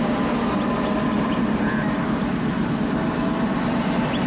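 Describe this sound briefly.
Diesel-electric freight locomotives working hard as they pull a heavy train away from a signal.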